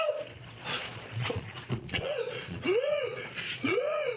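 Liquid splashing over a man in a bathtub for the first couple of seconds. Then his short moaning gasps, each rising and falling in pitch, about one a second, in pain from the burn of extremely hot chili-coated peanuts.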